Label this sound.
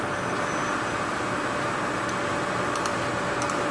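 clicking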